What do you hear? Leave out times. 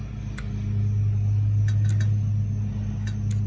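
A steady low hum, with light clicks now and then as crimp connectors and meter probe leads are handled.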